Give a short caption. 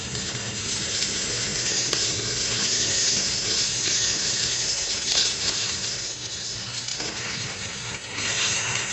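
Washed flattened rice (poha) frying in a kadhai with onions and spices.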